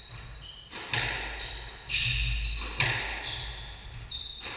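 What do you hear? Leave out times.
Squash rally.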